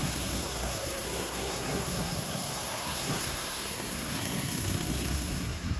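DJI Agras T50 spray drone in flight, its rotors making a steady whirring noise over a low, uneven rumble.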